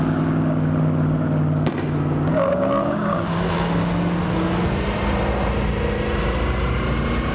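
Ford F-150 pickup doing a burnout: its engine is held at high revs while the rear tyres spin in place. The engine note steps up slightly about two seconds in.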